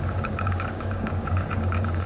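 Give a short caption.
Underwater ambience heard through a GoPro in its housing: a steady low hum with many faint, irregular crackling clicks.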